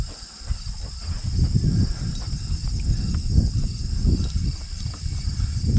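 Insects singing in a steady, high, even buzz, under irregular low rumbling bumps.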